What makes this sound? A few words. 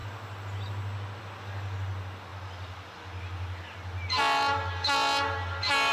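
train horn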